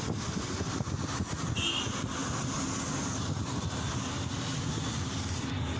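Steady rumble of a moving car, wind buffeting the microphone along with road noise.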